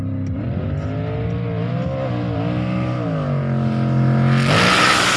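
A station wagon's engine revving hard, its pitch rising and falling, then about four and a half seconds in a loud hissing tyre squeal joins as the rear wheels spin and smoke, ending suddenly just before the end.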